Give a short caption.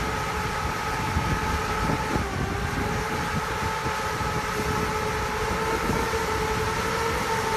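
Tractor-mounted C&N bug vacuum and its tractor running: a steady whine over a low engine rumble.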